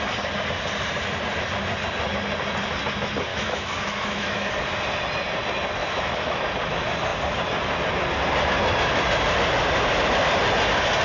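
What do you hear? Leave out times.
Freight cars of a long train (boxcars, covered hoppers and tank cars) rolling past close by.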